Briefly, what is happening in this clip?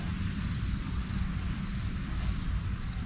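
Crickets chirping, a steady train of repeated high chirps, over a low rumble.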